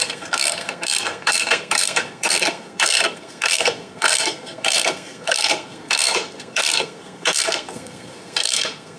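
Hand ratchet wrench running down a motor-mount bolt: a rapid burst of ratchet clicks with each swing, about two strokes a second, with a short pause about seven and a half seconds in.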